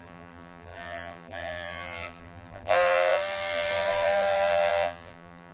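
Handheld battery-powered strapping tool on a bale strap: two short bursts of its tensioning motor, falling slightly in pitch as the strap draws tight. After this comes about two seconds of a loud steady buzz as the tool friction-welds the strap seal.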